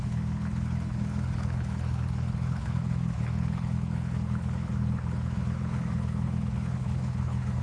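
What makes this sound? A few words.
car engine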